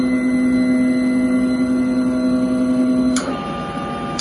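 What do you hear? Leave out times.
Stepper motors of a LowRider 3 CNC plasma table driving the torch head through a dry-run cycle with the torch disabled. Their whine glides up and down in pitch and holds steady in between as the axes speed up, slow and stop.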